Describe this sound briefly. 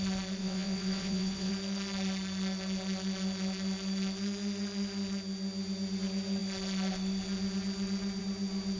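Quadcopter motors and carbon-fibre propellers running in flight, heard from the onboard camera.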